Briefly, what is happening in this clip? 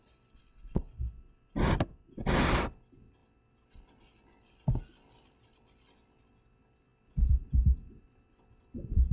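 Several separate rubbing and scraping noises close to the microphone, with a few short knocks among them.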